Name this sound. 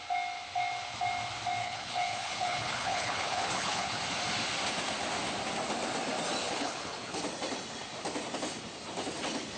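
freight train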